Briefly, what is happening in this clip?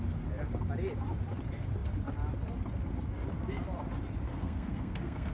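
Indistinct chatter of several people nearby over a steady low rumble of outdoor background noise, with no clear words.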